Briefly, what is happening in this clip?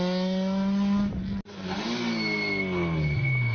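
Rally car engines at full throttle, revving up through the gears with pitch climbing and dropping at each shift as the cars pass, in several clips cut together.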